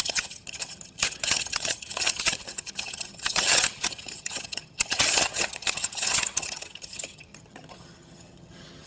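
Foil trading-card pack wrapper crinkling and tearing as it is ripped open by hand, in irregular loud rustles that stop about seven and a half seconds in.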